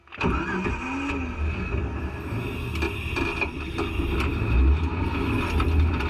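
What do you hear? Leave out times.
Off-road vehicle engine running hard on a rocky hill climb, its level rising and falling with the throttle.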